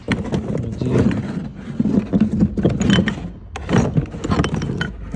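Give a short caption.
New engine parts handled in a cardboard box: irregular rustling and scraping of cardboard and rubber belts, with metal clinks from a water pump and tensioner pulley being moved about.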